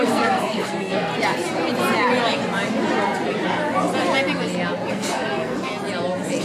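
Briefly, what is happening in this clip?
Indistinct chatter of several people talking at once in a large room.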